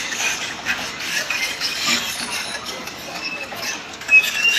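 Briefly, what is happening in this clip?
Steady metallic rattling and clanking from heavy machinery.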